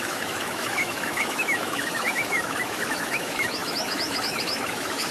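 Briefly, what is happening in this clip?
Steady rush of a waterfall with wild birds calling over it, rapid high trills and chirps coming in clusters several times. It is a nature-sound recording of the kind played to caged songbirds to stir them into singing.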